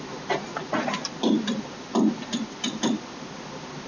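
Pen stylus tapping and clicking on a tablet screen during handwriting: about a dozen sharp, irregular ticks from about half a second to three seconds in.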